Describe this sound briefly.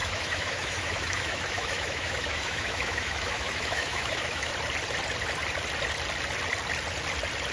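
Shallow stream water running over and between rocks, a steady rush of flowing water.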